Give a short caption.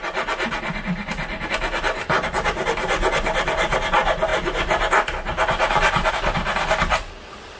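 Small hand file rasping across the cut end of an aluminium profile to remove burrs.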